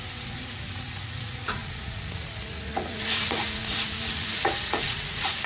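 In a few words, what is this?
frying pan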